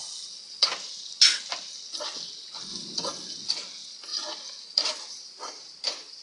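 Spoon stirring and scraping through potatoes, tomato and masala frying in ghee in a kadhai, about two strokes a second over a steady sizzle.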